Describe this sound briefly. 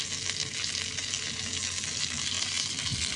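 Masala-coated fish pieces frying in hot oil: a steady sizzle.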